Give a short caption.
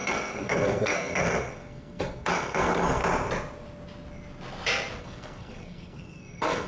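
Ball peen hammer tapping a cold chisel into the mortar and glass frame of a cracked glass block, with a ringing clink on each blow.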